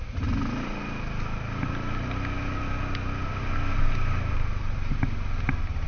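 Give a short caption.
ATV engine running while the quad is ridden along a muddy trail, its pitch rising and falling with the throttle. Occasional sharp clicks and knocks.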